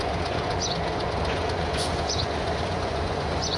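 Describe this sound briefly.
Train running along the track: steady rumble and rattle of the carriages.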